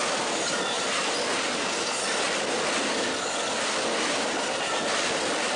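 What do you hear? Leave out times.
Amtrak Auto Train cars rushing past at speed close by, a steady roar of wheels on rail with irregular clicks from the rail joints.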